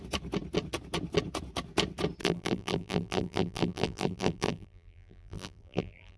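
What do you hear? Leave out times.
Kitchen knife finely chopping green chillies on a cutting board.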